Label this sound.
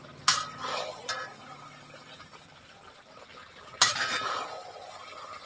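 spatula stirring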